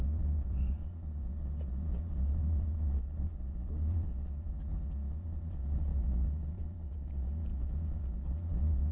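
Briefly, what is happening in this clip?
A steady low hum runs throughout and is the loudest sound, with faint eating sounds on top.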